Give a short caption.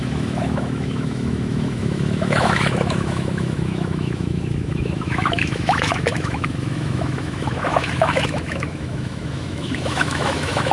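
Pond water sloshing and splashing as someone wades slowly through a shallow, weedy pond, with short splashes at irregular intervals over a steady low rumble.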